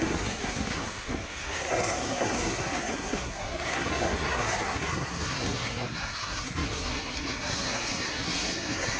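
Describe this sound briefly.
Snowboard sliding and scraping over firm, icy snow on a fast downhill run, a loud continuous rumbling scrape mixed with rushing air on the camera microphone. It swells and eases several times as the rider turns.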